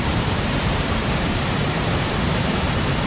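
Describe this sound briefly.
Steady rushing of a waterfall and its whitewater, an even roar with no breaks.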